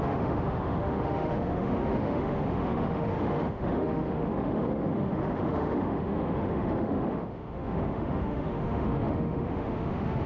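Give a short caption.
Wind buffeting a GoPro's microphone in paraglider flight: a loud, steady rumble of airflow with a few brief dips.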